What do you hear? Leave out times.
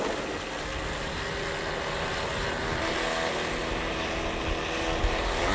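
Small engine of an RC VTOL tailsitter model airplane running on the ground.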